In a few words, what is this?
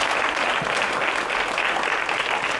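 applause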